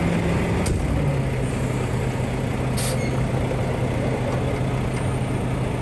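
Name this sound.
semi truck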